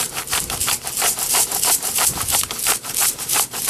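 Handheld black pepper grinder being twisted, its burr crunching peppercorns in a rapid, steady run of gritty clicks.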